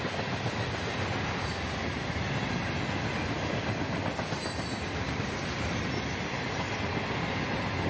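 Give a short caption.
A train's wheels and cars rolling steadily past on the rails, an unbroken noise with no let-up.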